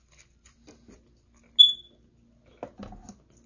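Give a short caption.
Close-up chewing of pizza crust: soft wet clicks and crunches of mastication.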